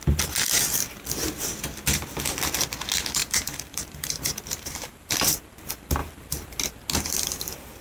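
Tissue paper rustling and crinkling as it is folded and its creases pressed flat on a wooden tabletop, in faint, irregular scratches and light taps.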